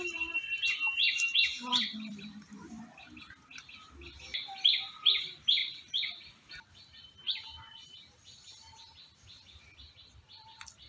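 A bird calling: two runs of short, sharp, repeated notes, about three a second, the first about half a second in and the louder second run about four and a half seconds in, each after a thin held whistle.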